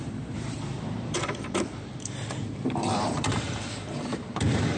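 Handling noise and a couple of light knocks as the boot's floor cover and contents are pushed back into place. About four and a half seconds in, the car's boot lid shuts with a loud, heavy thump.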